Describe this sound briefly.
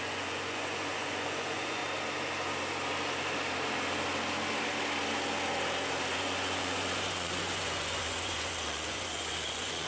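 Diesel engine of a Hino box truck pulling uphill through a steep hairpin bend: a steady engine drone that grows louder as the truck nears and passes.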